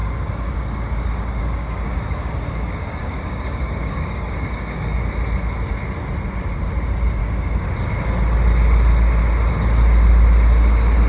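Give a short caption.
Diesel locomotive engine running as the train draws closer.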